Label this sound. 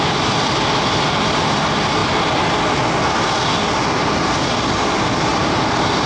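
propeller aircraft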